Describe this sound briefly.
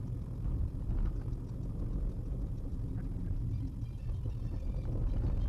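Steady low rumble of a Maruti Suzuki WagonR driving, heard from inside the cabin.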